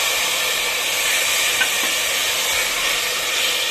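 Steady sizzle of chopped tomatoes frying in hot ghee with onions in a stainless steel pressure cooker, just added and being stirred with a spatula.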